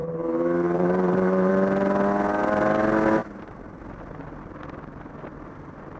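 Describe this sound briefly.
Mazda FD RX-7's street-ported 13B twin-rotor engine with a single turbo, heard from inside the cabin under hard acceleration.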